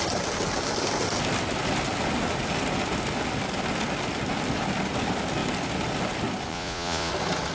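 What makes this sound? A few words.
car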